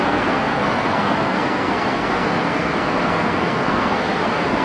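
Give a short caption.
Hakone Tozan Railway electric train passing slowly, a steady running noise without clear tones.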